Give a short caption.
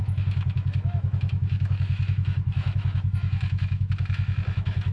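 Toyota FJ Cruiser's 4.0-litre V6 running steadily at low revs while crawling off-road: a loud, even, low rumble with a fast regular pulse. Light knocks and rattles come through over it.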